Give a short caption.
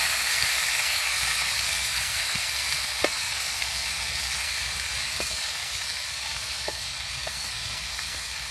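Small fish frying in hot oil in a wok.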